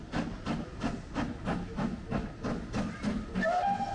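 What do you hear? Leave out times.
Steam locomotive working a train, its exhaust chuffing in a steady beat and growing louder as it approaches.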